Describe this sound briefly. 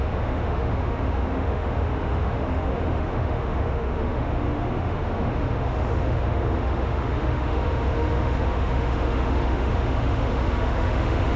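Diesel railcar running steadily along the line: a constant engine drone with wheel and rail noise.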